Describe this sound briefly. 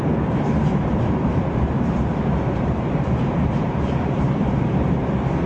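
Tram running along street track, heard from inside the passenger car: a steady low rumble of wheels and running gear.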